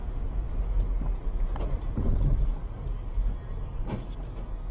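In-car road noise from a car driving on a wet road: a steady low rumble of engine and tyres, with two brief louder sounds, about two seconds in and about four seconds in.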